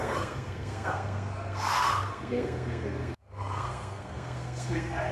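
Indistinct voices and room noise over a steady low hum, with the sound cutting out briefly about three and a half seconds in.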